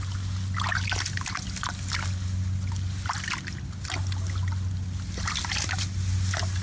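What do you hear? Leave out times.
Shallow water sloshing and splashing in irregular bursts, as if being stirred or scooped by hand, over a steady low hum.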